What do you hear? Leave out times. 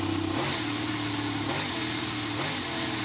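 Howin FS-V800 four-stroke V8 model engine running. It is revved up and down several times, with steady stretches between the revs.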